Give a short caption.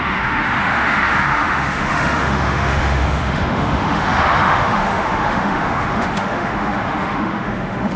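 Scania truck's diesel engine running as the truck pulls slowly past at close range.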